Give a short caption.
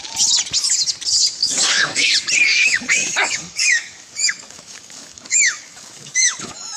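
A troop of rhesus macaques calling.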